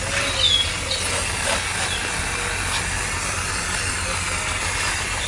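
Aerosol can of Gunk heavy-duty engine degreaser spraying a gel over an engine: a steady hiss.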